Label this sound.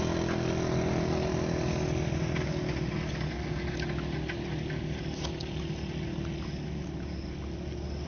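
vehicle engine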